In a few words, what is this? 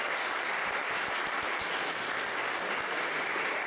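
applause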